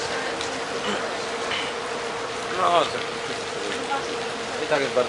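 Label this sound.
ambience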